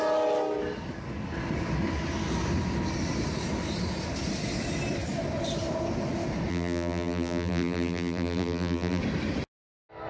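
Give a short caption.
Freight train horns from Norfolk Southern diesel locomotives.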